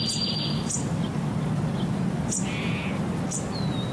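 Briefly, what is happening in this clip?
Birds chirping.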